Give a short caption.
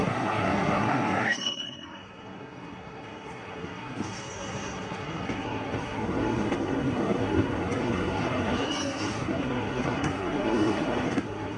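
Suburban passenger train running on the rails with a continuous rumble.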